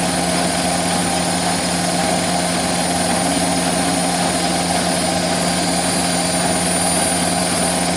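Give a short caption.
Bosch Classixx 6 front-loading washing machine in a high-speed spin on its 1200 rpm setting.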